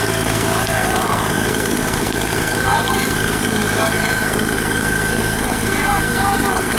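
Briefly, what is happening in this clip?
A motor running steadily with a low droning hum.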